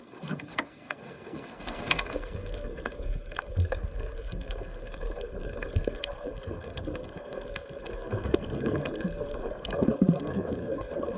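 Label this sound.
underwater ambience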